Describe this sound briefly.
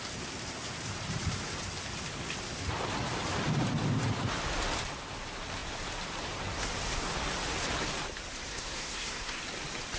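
Heavy rain falling steadily.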